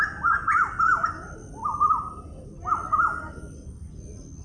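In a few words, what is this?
bird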